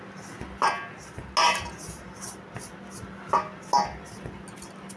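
Stainless steel mixing bowl clinking four times as a besan mixture is gathered together in it, each knock ringing briefly.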